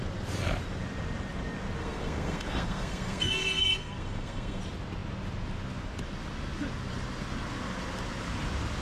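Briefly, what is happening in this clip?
Road traffic on a town street.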